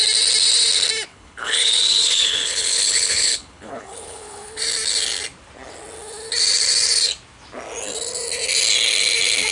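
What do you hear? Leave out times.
Male piglet squealing in distress while being held and castrated with a blade.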